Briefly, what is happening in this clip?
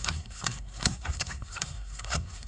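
Screwdriver backing a Torx T20 screw out of plastic dashboard console trim, with faint, irregular clicks and small scrapes of the bit and screw.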